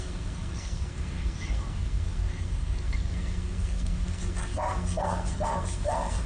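An animal gives four short calls in quick succession, about a second in all, near the end, over a steady low hum with faint light clicks.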